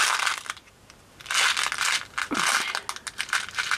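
Clear plastic bag of beads crinkling as it is handled, in several short bursts with a pause about a second in. Small clicks of beads near the end.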